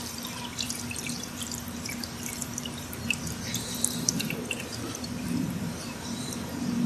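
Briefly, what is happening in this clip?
Water dripping and splashing in a bucket, with small wet clicks and squelches, as a decomposed wolf head is handled and its flesh cut away with a knife.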